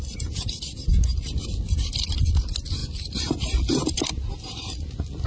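A steel cleaver being handled over a wooden cutting board: a few short, sharp clicks and light scrapes, the loudest near the end, over a low rumble.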